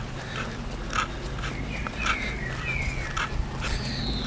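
Footsteps scuffing along an asphalt path at a walking pace, with a few short bird chirps about halfway through and a longer, falling bird whistle near the end.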